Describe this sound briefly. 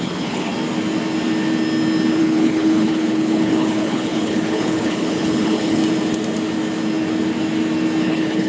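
Polyester fibre opening and pillow-filling machine running.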